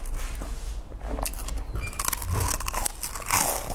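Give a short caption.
Close-miked crunching and chewing of stacked potato crisps: many sharp, crackly snaps.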